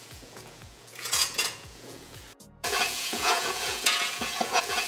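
A spoon stirring diced onion and jalapeño sautéing in melted butter in a metal stockpot: repeated scraping strokes against the pot over a sizzle. It is quieter at first and becomes loud after a brief drop-out about three seconds in.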